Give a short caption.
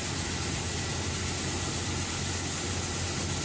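Steady machinery noise of a tractor engine running alongside augers and a homemade rotary grain cleaner, with shelled corn pouring through the turning screen as a continuous hiss.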